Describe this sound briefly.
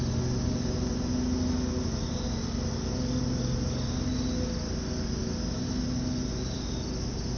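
Chorus of crickets and other insects.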